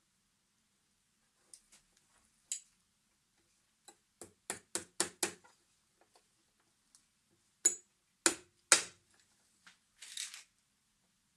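Hammer tapping nails through a metal toe plate into a leather boot sole: a quick run of about six light taps, then three harder blows about half a second apart with a short metallic ring. A brief scuff follows near the end.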